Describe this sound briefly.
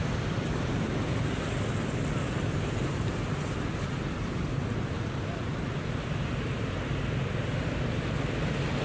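Steady outdoor background rumble with no distinct sound events.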